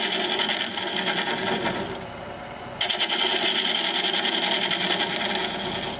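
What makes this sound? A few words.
wood lathe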